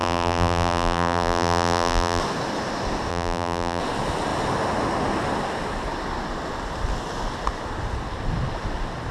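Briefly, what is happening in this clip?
Surf washing onto a sandy beach with wind buffeting the microphone.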